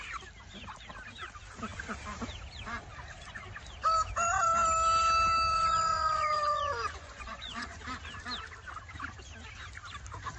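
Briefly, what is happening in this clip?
A flock of chickens clucking steadily as they feed.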